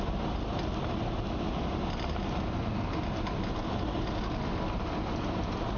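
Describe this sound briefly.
Boeing 767-200 heard from inside the cabin during the landing roll: a steady, loud roar of engines, airflow and wheels on the runway.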